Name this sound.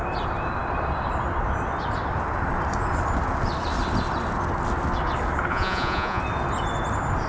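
nuthatch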